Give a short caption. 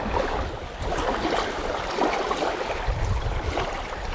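Wind buffeting the phone's microphone, with small waves lapping at the water's edge.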